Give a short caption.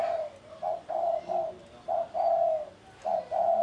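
Spotted dove (tekukur) cooing.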